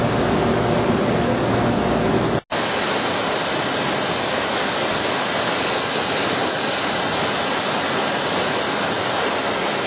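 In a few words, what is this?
noise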